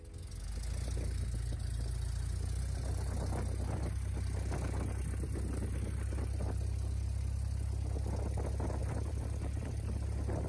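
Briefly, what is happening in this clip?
Piston engine and propeller of a single-engine light aircraft running steadily, heard from inside the cabin.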